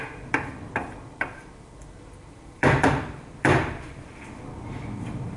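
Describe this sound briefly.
Wooden spoon knocking against the side of a stainless steel saucepan of tomato sauce while stirring: four light clacks.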